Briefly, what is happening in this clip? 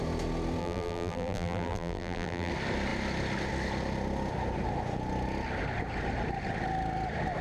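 Racing kart engine heard from the driver's seat, its note climbing as it speeds up and dropping as it slows for corners, over and over.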